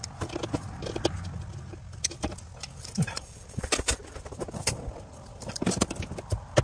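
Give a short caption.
Hand tools working the bolts of a UTV skid plate: irregular metallic clicks and clinks in scattered bursts.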